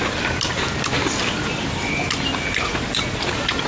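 Wet, sharp clicks of someone eating juicy red grapefruit segments, chewing and handling the fruit, about seven clicks at irregular intervals.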